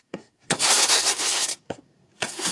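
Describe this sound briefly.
A stick of butter rubbed against the soles of shoes.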